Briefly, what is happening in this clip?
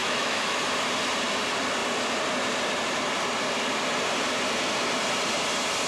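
Jet turbine engines of jet-powered drag trucks running steadily, a loud even rush of noise.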